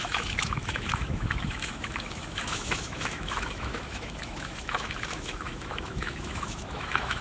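Shallow water splashing and sloshing in short, irregular splashes, over a steady low rumble of wind on the microphone.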